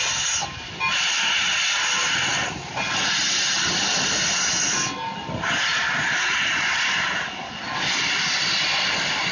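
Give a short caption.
Pere Marquette 1225, a Berkshire steam locomotive, venting steam from its cylinders as it moves off slowly.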